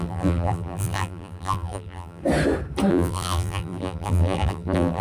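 Close-up eating sounds: a man chewing mouthfuls of rice and spicy pork fry, with many short smacking clicks from the mouth and a few louder bursts in the middle.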